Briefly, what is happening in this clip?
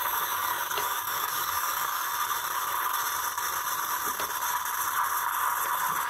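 Bosch Tassimo Vivy 2 pod coffee machine brewing from a T-disc: its pump runs with a rattle while hot coffee streams into a mug.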